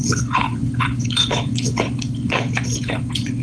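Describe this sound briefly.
Someone chewing close to the microphone: irregular short clicks over a low steady hum.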